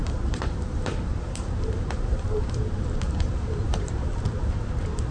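Fire in a fire pit crackling, with sharp, irregular pops over a low steady rumble.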